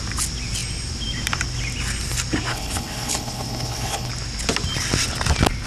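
Cats eating from a plate: small irregular clicks and ticks of chewing and lapping, with one sharper click about five seconds in. A steady high chirring of crickets runs underneath.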